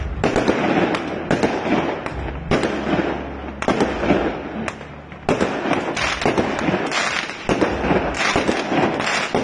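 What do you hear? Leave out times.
Aerial fireworks display.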